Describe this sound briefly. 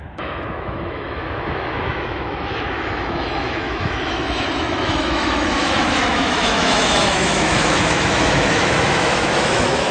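Boeing 737 twin-jet airliner with gear down flying low overhead on final approach.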